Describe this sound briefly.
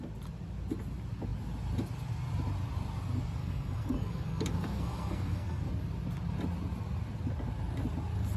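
10 mm socket wrench working on the power-window regulator bolts inside a car door, giving scattered short metal clicks and knocks. A steady low rumble runs underneath.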